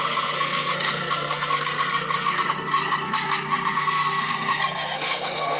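Sawmill machinery running steadily, a constant hum with a pulsing high whine over it.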